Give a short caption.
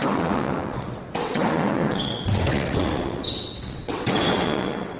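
Squash ball and racket in a walled court: a few single thumps.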